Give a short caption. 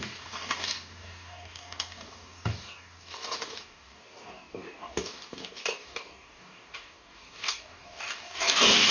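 Boiled gong gong (dog conch) shells and hot water poured from an enamel pot into a plastic sieve in a stainless steel sink: scattered clinks and knocks.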